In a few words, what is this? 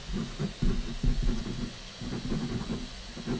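pen on paper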